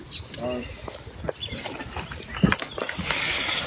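Handling noise as someone climbs into a car holding a phone against a shirt: faint fabric rustle and scattered small clicks, with a rustling scrape in the last second. A short faint voice-like sound comes under a second in.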